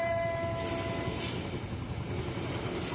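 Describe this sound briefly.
Loaded coal hopper wagons of a Babaranjang freight train rolling past close by, a steady loud rumble and clatter of wheels on rail.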